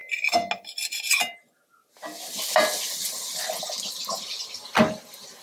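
A spatula scrapes and clinks against a cast iron skillet and plate as a zucchini pancake is lifted out and set down. From about one and a half seconds in, oil sizzles in the hot pan with a steady hiss, broken by two sharp knocks.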